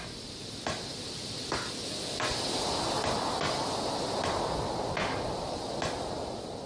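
Footsteps on hard pavement: a sharp step a little more than once a second, stopping near the end, over a faint steady hiss.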